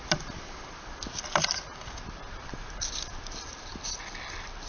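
Metal battery-casing pieces being handled and set down on a wooden board: two sharp clicks a little over a second apart, the second louder, with light rustling.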